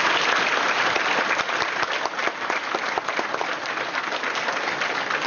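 Audience applauding: dense clapping from many hands, easing off slightly towards the end.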